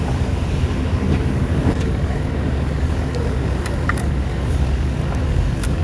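Hand tools working on an engine over a steady low background hum: a few single clicks of metal on metal, then a ratchet wrench clicking quickly and evenly near the end.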